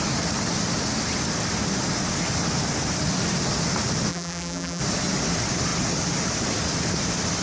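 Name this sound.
insects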